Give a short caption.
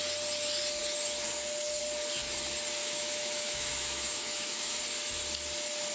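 Electrolux A10N1 wet-and-dry canister vacuum cleaner running steadily: a constant motor whine over the rush of air through the hose. It has just been serviced, with its foam filters cleaned and a new dust bag fitted.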